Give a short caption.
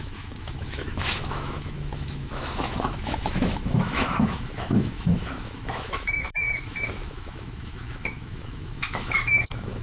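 A greyhound playing with a stuffed toy on carpet: scattered short low thuds, and two brief clusters of high-pitched squeaks in the later half.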